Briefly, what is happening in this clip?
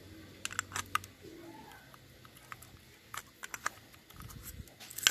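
Scattered clicks and light knocks of hand work on motorcycle carburetor and intake parts.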